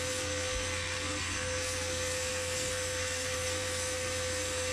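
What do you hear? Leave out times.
Media blasting cabinet running: a steady hiss of the blast nozzle and air over a low hum.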